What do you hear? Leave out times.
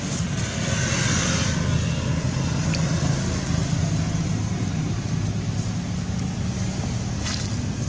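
A steady low engine hum.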